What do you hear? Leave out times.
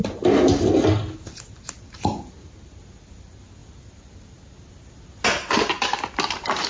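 Thick glossy slime being pressed and dabbed in a glass tray, giving runs of sticky clicks, pops and crackles.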